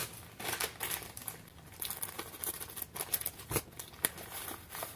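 Plastic shipping mailer crinkling and rustling in short, scattered bursts as it is torn open by hand.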